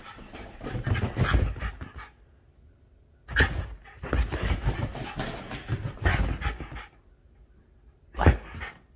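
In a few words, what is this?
dog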